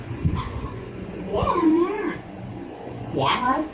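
Two high, wavering whining calls, the first in the middle and the second near the end, with a dull thump about half a second in.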